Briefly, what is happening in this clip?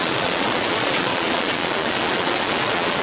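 Heavy rain texture from the Omnisphere 2 patch 'Heavy Showers', built on a field recording of night rain: a dense, steady hiss of rain.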